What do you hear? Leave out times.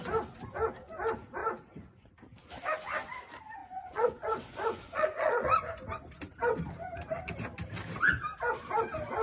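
German Shorthaired Pointer whining and yipping in quick, repeated short cries while it works at a caged bird.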